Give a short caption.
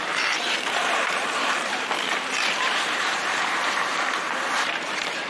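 Kids skating outdoors: a steady rush of skate wheels rolling over pavement, with scattered clicks and knocks.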